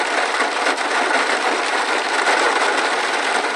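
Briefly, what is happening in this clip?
Heavy rain and hail hitting a car's roof and windshield, heard from inside the cabin: a dense, steady crackle of fine ticks that grows slightly louder.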